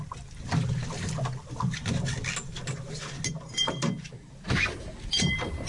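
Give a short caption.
Sea water slapping and sloshing against a small boat's hull, with wind on the microphone and knocks of gear on deck.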